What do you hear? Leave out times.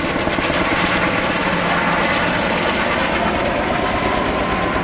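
Firefighting helicopter flying low with its rotor beating, growing louder as it comes closer.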